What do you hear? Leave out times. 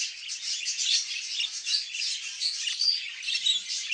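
A group of budgerigars chattering and warbling without pause: a dense stream of overlapping high chirps, the breeding-season chatter of paired budgies.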